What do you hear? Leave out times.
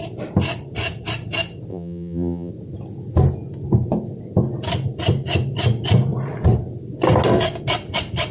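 A kitchen knife scraping the skin of a grilled pork leg in a stainless-steel sink, shaving off hair and charred bits: quick runs of rasping strokes with short pauses between them.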